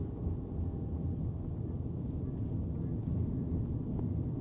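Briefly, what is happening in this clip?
Steady low road noise inside the cabin of a Tesla Cybertruck driving under its own control: tyre and wind rumble with no engine note, as the truck is electric.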